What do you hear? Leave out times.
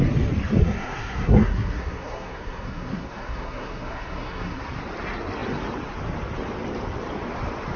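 Sea surf washing over rocks, with wind buffeting the microphone in low rumbling gusts.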